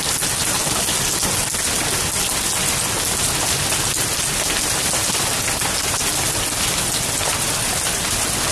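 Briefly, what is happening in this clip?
Steady rain falling on leafy plants and a wooden bench: an even hiss crowded with many small, crisp drop hits.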